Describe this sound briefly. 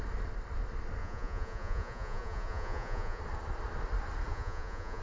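Hero XPulse 200 single-cylinder motorcycle engine running steadily as the bike rides through city traffic, under a heavy low rumble.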